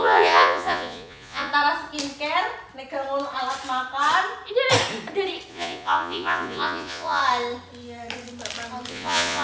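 Women talking throughout, with a few short, sharp handling noises in between.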